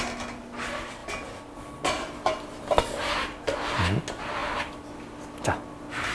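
Kitchen utensils scraping and knocking against cookware: several sharp knocks and clinks, with short stretches of scraping in between.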